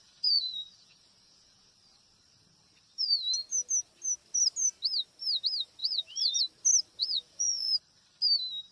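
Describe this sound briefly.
Red avadavat (strawberry finch) singing.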